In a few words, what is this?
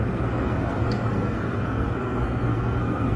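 background hum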